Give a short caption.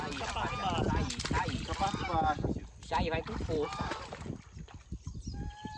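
Geese honking in a repeated run of short calls, mixed with people's voices.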